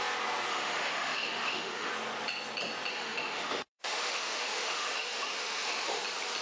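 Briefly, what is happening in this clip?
Small hand carving chisel cutting and scraping into a wooden blank held in a vise: a dense run of small scratchy clicks over a steady hiss.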